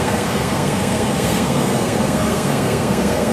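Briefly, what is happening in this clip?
Steady background noise, an even hum and hiss with no distinct events, like a fan or distant traffic; the crawling snail itself makes no sound that is heard.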